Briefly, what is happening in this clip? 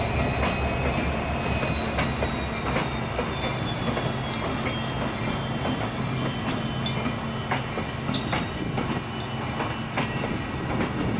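Siemens-built Brightline passenger cars rolling slowly past, their wheels clicking over rail joints.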